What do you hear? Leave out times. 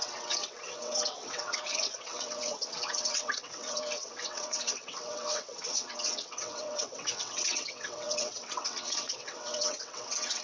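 Electrolux Turbo 13 kg (LT13B) top-loading washing machine agitating during its rinse, on the heavy-soil agitation setting: water sloshing and churning round the tub, with the motor's hum pulsing on and off in an even rhythm with the agitator's strokes.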